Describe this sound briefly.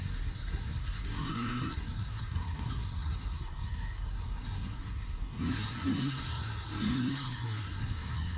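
Enduro motorcycle engines idling with a steady low rumble.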